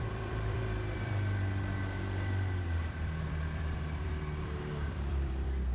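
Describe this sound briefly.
Outboard motor running steadily, driving a small boat through the water, with water and wind rush.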